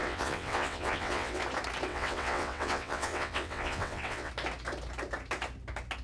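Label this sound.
applause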